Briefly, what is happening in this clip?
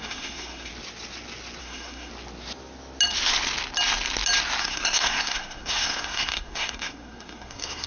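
Donut holes being tossed in granulated sugar in a cloth-lined glass bowl with two wooden utensils: sugar rustling and crunching, with the wood clicking and clinking against the glass bowl.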